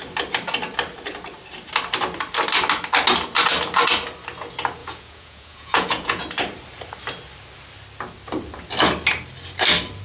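Small steel drum-brake parts clicking and clinking in short clusters as the threaded shoe adjuster is handled and fitted between the lower ends of the brake shoes. A low steady hum comes in near the end.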